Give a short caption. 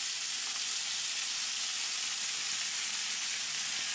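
Sliced onions sizzling loudly as they drop into hot oil in a nonstick pan.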